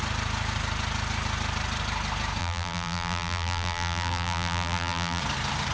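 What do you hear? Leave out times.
Farm tractor engine running steadily at low speed as the tractor creeps forward with its front loader.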